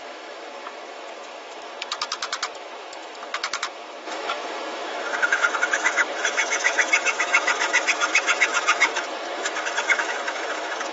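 Fine-toothed saw cutting into the end of a red oak hammer handle, in quick rasping strokes about five a second. The strokes come in short runs at first and then in a longer steady run from about four and a half seconds in. The cut is a slot for the handle's wedge.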